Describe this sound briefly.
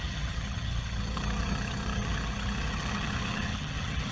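Briggs & Stratton LO206 single-cylinder four-stroke kart engine heard from on board the kart, revving up and down through the corners at racing speed.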